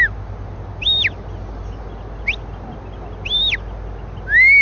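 Handler's whistle commands directing a working sheepdog: five short whistles, each rising then falling, about a second apart, the last the loudest.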